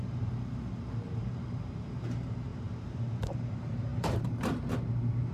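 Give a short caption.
A steady low hum runs under a few sharp clicks of chopsticks against a nonstick frying pan as a thin egg omelette is folded over rice.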